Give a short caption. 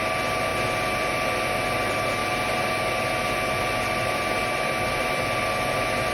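FDM 3D printer running a print: its cooling fans whir steadily with a constant high whine over an even hiss.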